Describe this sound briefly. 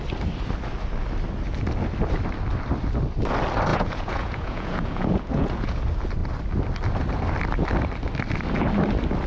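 Wind rushing and buffeting the microphone of a camera carried by a downhill skier, with the skis hissing and scraping over snow and swelling louder at several points, as on the turns.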